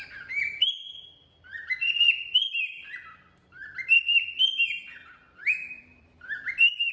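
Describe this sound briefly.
Cockatiel calling.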